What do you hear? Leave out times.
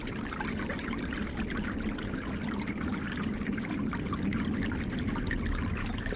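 Running water, steady and unbroken.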